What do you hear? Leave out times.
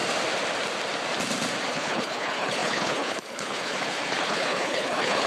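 Several machine guns on a firing line firing long, overlapping bursts of automatic fire, making a near-continuous stream of shots.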